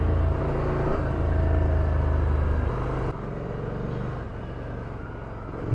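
Ducati Scrambler Desert Sled's air-cooled 803 cc L-twin engine running as the bike is ridden off-road. The engine drops back about three seconds in and comes up again near the end.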